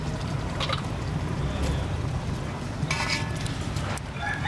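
Cooked chicken pieces being spooned out of a large aluminium pot into a steel bowl, with a couple of brief metal scrapes of the spoon. Under them a steady low rumble.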